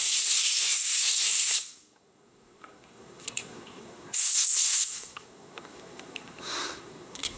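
Canned compressed air hissing through its straw nozzle into the optical chamber of a photoelectric smoke alarm, blowing out the spider webbing that was breaking the light path: a two-second blast at the start, a shorter blast about halfway through, and a faint puff near the end, with a few small handling clicks between.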